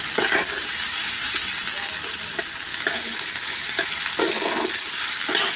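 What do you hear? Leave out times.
Chopped capsicum and beans sizzling steadily in hot oil in a kadai, with a spatula stirring and scraping against the pan in separate strokes.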